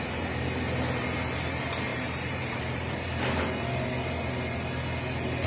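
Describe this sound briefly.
Steady low hum of running machinery.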